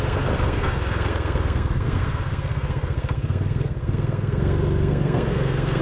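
Motorcycle engine running as the bike rides along, heard from on board. It eases off briefly about three and a half seconds in, then pulls again at a slightly higher, steady pitch.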